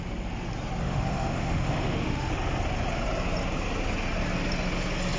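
Road traffic going past: a steady rush of car engines and tyres that grows slightly louder.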